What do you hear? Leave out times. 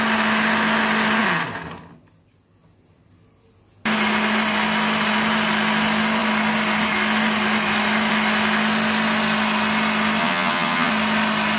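Super Asia BL-9200 stand blender running steadily as it blends mangoes, milk and ice into a shake.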